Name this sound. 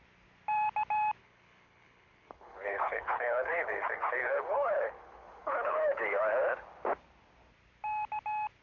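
radio repeater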